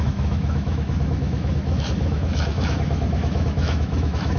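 Sport motorcycle engine idling steadily, with a low, even exhaust note.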